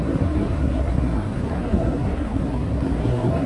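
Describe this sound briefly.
Escalator running upward with a steady low mechanical drone and hum.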